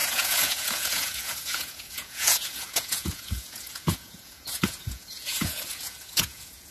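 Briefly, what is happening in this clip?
Hands and a short digging tool scraping and scooping loose soil around an ube (purple yam) tuber: faint, irregular scrapes, crumbles and small knocks.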